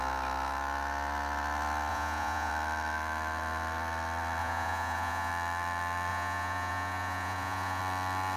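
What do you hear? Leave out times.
Motorized bicycle's two-stroke kit engine running under way.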